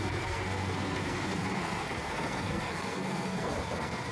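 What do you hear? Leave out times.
Kubota rice combine harvester working in the field: a steady diesel engine drone under a dense mechanical din from the harvesting machinery.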